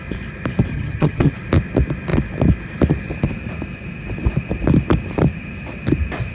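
Kittens play-fighting on a fabric sofa: irregular soft thumps and scuffles of paws and bodies against the cushion and clothing, several a second at times. A faint steady high-pitched hum runs underneath.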